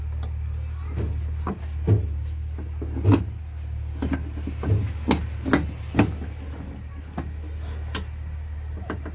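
Short metallic clicks and knocks as a starter motor armature is handled, lifted out of its housing and set back in, over a steady low hum.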